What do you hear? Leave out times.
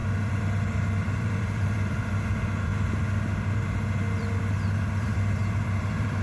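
Diesel engine of a Hitachi ZAXIS 210LC excavator running at a steady, unchanging pitch.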